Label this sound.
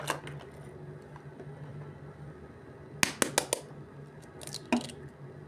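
eggshell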